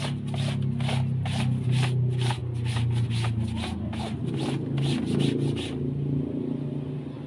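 Rhythmic scraping or brushing strokes, about three a second, stopping about five and a half seconds in, over a steady low motor hum.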